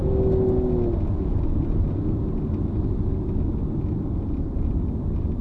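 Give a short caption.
Mercedes-AMG C43's twin-turbo V6 with the AMG performance exhaust, heard from inside the cabin: a steady low drone while cruising.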